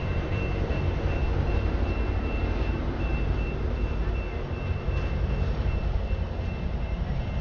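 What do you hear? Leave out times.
Amtrak California bilevel passenger train passing close by, with its EMD F59PHI diesel locomotive pushing at the rear: a steady heavy rumble of the wheels on the rails and the diesel engine.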